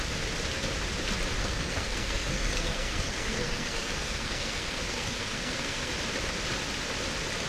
Berlin Bürknerstr., backyard window - Hinterhof / backyard ambience, summer rain
18:40 Berlin Bürknerstr., backyard window - Hinterhof / backyard ambience
Berlin, Germany, August 2022